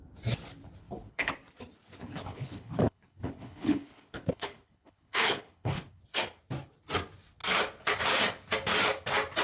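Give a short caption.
Trowel scraping tile adhesive across the back of a wall tile in a run of quick strokes, with scattered knocks and taps of tile and tools, one sharp knock early on.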